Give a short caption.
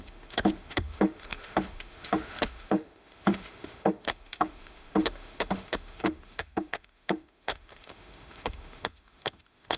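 Hatchet chopping into a wooden spoon-ladle blank held upright on a stump chopping block.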